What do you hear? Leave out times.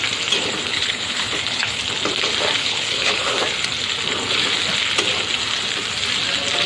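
A potato stir-fry sizzling steadily in oil in a wok while a metal spatula stirs it, with scattered sharp scrapes and clicks of the spatula against the pan.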